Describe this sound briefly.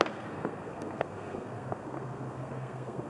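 Fireworks display.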